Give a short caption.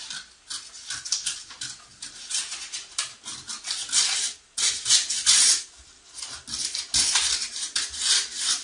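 Scissors cutting a paper sewing pattern along its outline, with the paper rustling and sliding as it is handled. The sound is faint and comes in irregular stretches.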